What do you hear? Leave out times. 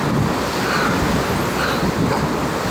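Wind buffeting the microphone over a steady hiss of sea surf.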